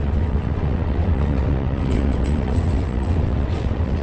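Steady low rumble of an idling diesel semi-truck, with a few faint clinks as a cargo strap is handled about two seconds in.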